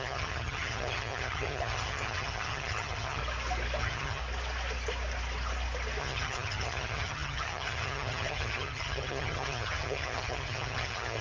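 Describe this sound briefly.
Water trickling steadily along a roadside drainage gutter, over a steady low rumble.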